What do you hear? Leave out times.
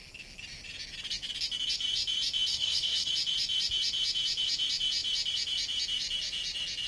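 Chorus of cicadas singing.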